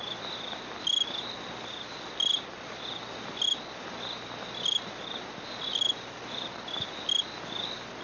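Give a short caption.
Crickets chirping.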